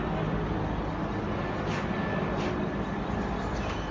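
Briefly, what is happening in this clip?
Steady low drone of a helicopter overhead mixed with street traffic.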